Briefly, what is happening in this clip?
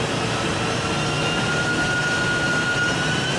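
Boeing 747-400 jet engines heard from inside the cabin while the airliner taxis: a steady rumble and hiss with a low engine tone.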